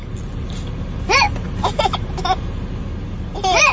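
A baby laughing in three short bursts, about a second in, two seconds in and near the end, over the steady low rumble of the car she rides in.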